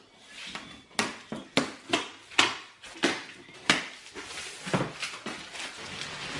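Cardboard box being opened: scissors slit the packing tape and the flaps are pulled apart, giving a quick run of sharp snaps and crackles. Softer rustling and knocks of the cardboard follow.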